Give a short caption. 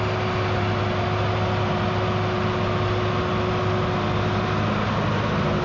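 New Holland tractor's diesel engine running steadily while pulling a McHale round baler.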